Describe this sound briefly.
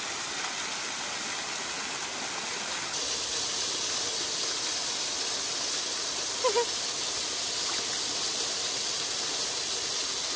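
Small waterfall splashing onto rocks into a shallow stream pool: a steady rush of falling water.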